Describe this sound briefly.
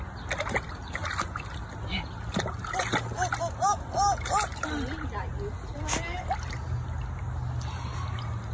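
Small splashes and slaps as a baby's hands hit the water in a shallow plastic kiddie pool, repeated irregularly throughout.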